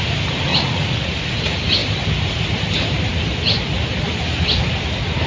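A bird repeating a short high call about five times, roughly once a second, over a faint steady low rumble of outdoor ambience.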